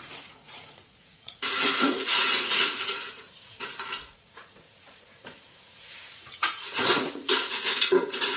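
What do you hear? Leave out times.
Metal serving tongs scraping and clinking against a pan and plates as fries are served, in several separate bursts.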